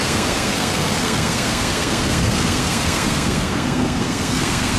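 Wind buffeting the microphone, uneven low rumbling over a steady rushing hiss.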